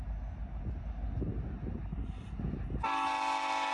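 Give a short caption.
Norfolk Southern diesel locomotives rumbling as they draw close on the curve.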